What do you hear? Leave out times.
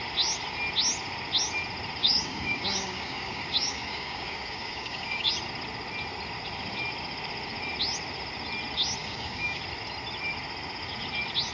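Wild birds calling.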